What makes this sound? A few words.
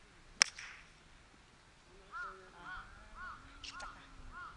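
golf club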